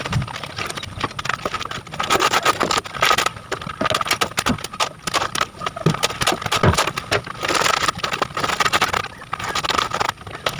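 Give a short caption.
A wooden board scraping and dragging over loose sandy soil and gravel, with many irregular small gritty clicks and scuffs, as the fill is levelled flat.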